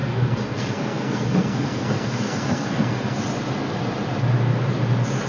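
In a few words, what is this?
pouring oil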